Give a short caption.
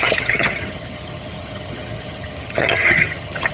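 Paper and a cardboard candy box being handled, rustling and crinkling in short spells with quiet pauses between them.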